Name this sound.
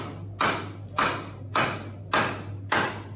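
hammer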